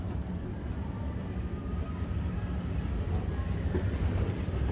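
Tomorrowland Transit Authority PeopleMover train running along its track, a steady low rumble.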